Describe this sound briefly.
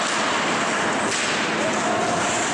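Ice hockey play in an arena: a steady hiss of skate blades on the ice.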